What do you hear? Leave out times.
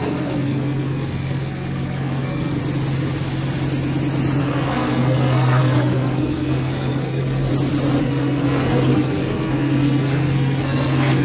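Fibre-opening machine running: a steady, strong low electric-motor hum over the rush of its blower as fluffy fibre is fed in and blown out.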